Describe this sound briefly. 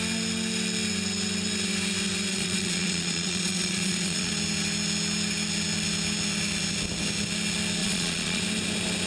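TBS Discovery quadcopter's electric motors and propellers running in flight, close up on the airframe: a loud steady hum whose pitch wavers slightly as the throttle changes.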